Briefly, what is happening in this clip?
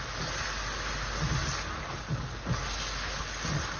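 Chopped okra and gourd frying in oil in a nonstick pan with a steady sizzle, stirred with a slotted spatula that gives a few soft scrapes and knocks.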